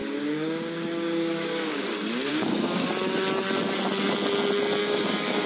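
Brushless motor spinning a propeller on a homemade wire-hung air train, giving a loud, high whine. The pitch rises, falls away about one and a half seconds in, then climbs again and holds steady as the train runs along the wire.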